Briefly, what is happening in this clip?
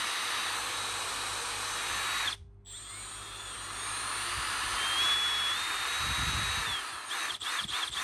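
Milwaukee 2801 18V brushless cordless drill/driver being run on the trigger.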